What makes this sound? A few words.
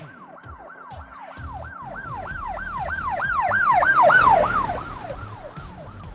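siren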